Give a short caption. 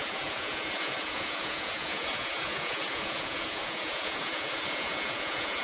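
Truck-mounted boom crane running: a steady mechanical noise with a faint high whine held over it.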